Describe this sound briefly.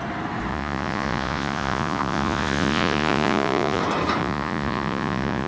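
Street traffic noise: a motor vehicle passing.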